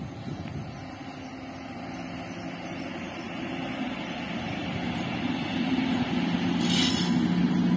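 Electric locomotive hauling ICF passenger coaches approaches and passes at speed: its steady low hum and the rumble of wheels on the rails grow louder throughout. There is a short hiss about six and a half seconds in.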